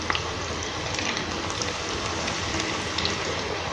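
Cabbage bonda fritters deep-frying in a pan of hot oil: a faint, steady sizzle with scattered small crackles.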